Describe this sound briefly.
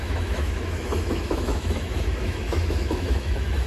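Coal hopper cars of a long freight train rolling past, steel wheels clacking over the rail joints in a steady, even rhythm over a low rumble.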